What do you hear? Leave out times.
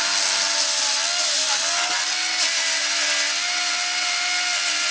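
Cordless angle grinder scraping into an autoclaved aerated concrete block in short, rough stop-start passes.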